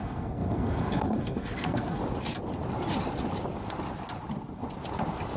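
Wind noise on a small fishing boat, broken by several sharp knocks and clatters as a kingfish is lifted over the side and aboard.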